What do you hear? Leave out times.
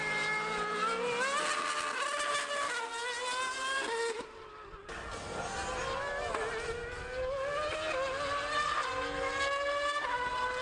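A 2013 Mercedes Formula One car's high-revving V8 and a Yamaha R1M superbike's engine accelerating hard on track. Their notes rise in pitch again and again through quick upshifts.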